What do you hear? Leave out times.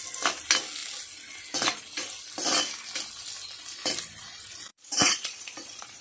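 Chopped shallots and green chillies sizzling in oil in a kadai, stirred with a metal spatula that scrapes and clinks against the pan.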